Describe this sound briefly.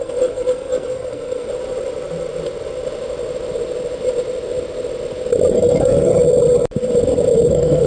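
Muffled underwater sound through a camera housing.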